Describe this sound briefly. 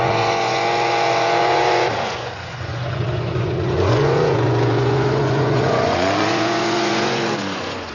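Mud truck engines revving hard, the pitch climbing and falling with each burst of throttle, one truck after another, with the sound changing abruptly several times.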